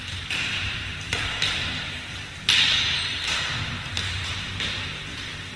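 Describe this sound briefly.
Volleyballs being hit and bouncing on a wooden sports-hall floor.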